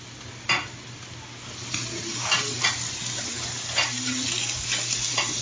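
Meat sizzling inside the firebox of a cast-iron wood stove, the hiss growing louder as the stove door is worked open. Several sharp metallic clicks come from the door handle and latch.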